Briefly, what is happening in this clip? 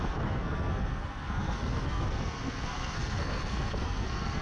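Wind buffeting the microphone of a camera on a bicycle riding at race speed: a steady, heavy rumble.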